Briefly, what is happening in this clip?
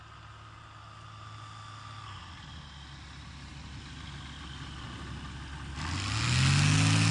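Zenith kit aircraft's engine and propeller on a low pass.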